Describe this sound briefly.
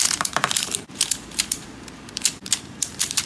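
Plastic Pyraminx puzzle being twisted by hand: quick clicks as its layers and tips turn.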